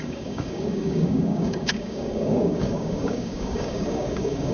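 Steady low rumble of wind buffeting the microphone over choppy water, with a single sharp click about two seconds in.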